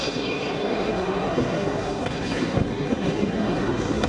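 Ring bell struck once and ringing out, fading over about a second, signalling the start of the round.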